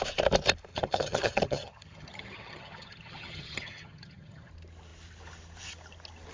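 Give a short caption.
Steady low hum of a small boat's motor, with water slapping against the hull.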